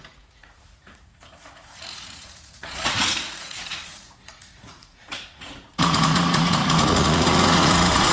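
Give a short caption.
Vintage Sears moped's two-stroke engine being pedal-started on its stand.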